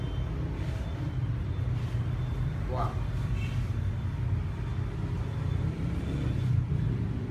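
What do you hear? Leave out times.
Steady low rumble of road traffic.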